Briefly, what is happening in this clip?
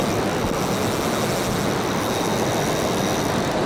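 Steady rushing of creek water pouring over a rapid, an even noise without a break.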